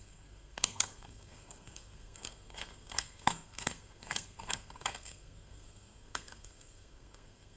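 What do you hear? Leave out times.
Small screwdriver turning the Phillips screws of a Dell Latitude 7290 laptop's bottom cover.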